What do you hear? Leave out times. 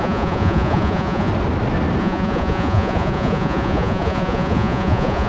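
Harley-Davidson motorcycle running at road speed, its engine buried in a steady rush of wind on the microphone.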